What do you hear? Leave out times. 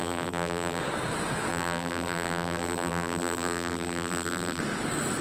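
Airport apron noise.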